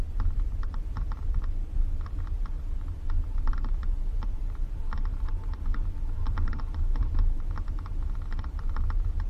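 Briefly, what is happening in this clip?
Suzuki Jimny driving on a rough dirt road.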